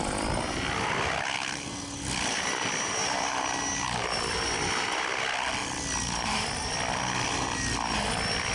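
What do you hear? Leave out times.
Align T-Rex 600 electric RC helicopter flying aerobatics: its motor whine and main rotor blade noise rise and fall in pitch over and over as the rotor is loaded through flips and rolls.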